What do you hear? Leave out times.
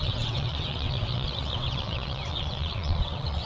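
Many small birds chirping in a dense chorus of quick, high chirps over a steady low hum.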